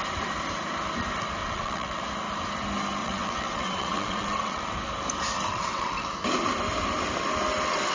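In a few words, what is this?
bulldozer engine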